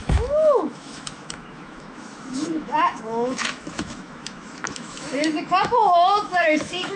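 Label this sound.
speech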